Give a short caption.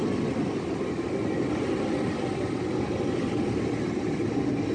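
Great Western Railway Hitachi Intercity Express train running past.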